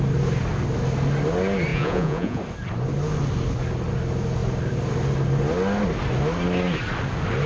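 Jet ski engine running at speed, its pitch holding steady and then rising and falling as the throttle is worked, about two seconds in and again near the end. Rushing water and wind noise run under it.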